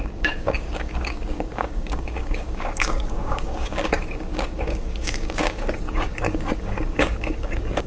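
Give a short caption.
Close-miked eating: biting and chewing crisp Korean fried food (twigim), with sharp crunches, crackles and wet chewing. A few louder crunches stand out among the steady chewing.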